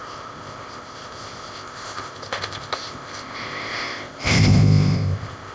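Paintbrush dabbing on sketchbook paper, with small clicks and scrapes from handling the painting things, and a short, loud, muffled puff about four and a half seconds in.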